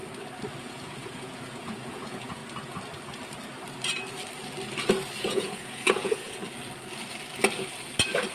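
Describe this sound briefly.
Steel spoon stirring okra fry in a pot, with repeated scrapes and knocks against the metal over a steady frying sizzle.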